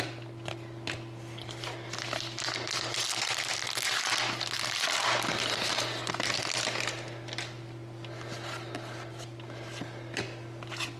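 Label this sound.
card wrapper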